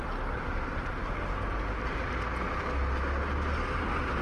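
Steady noise of passing car traffic heard from a moving bicycle, with a low rumble that swells about three seconds in.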